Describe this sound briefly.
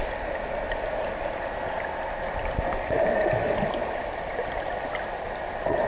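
Muffled underwater sound picked up by a submerged camera: water gurgling and sloshing around it.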